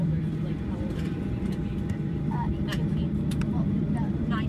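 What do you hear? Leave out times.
Cabin noise of a Boeing 737 taxiing: a steady low rumble from the jet engines at taxi power, heard through the fuselage.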